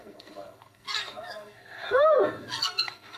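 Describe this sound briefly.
Gloved hands squishing and mixing a raw ground-beef meatloaf mixture in a stainless steel bowl, making a run of wet clicks and squelches.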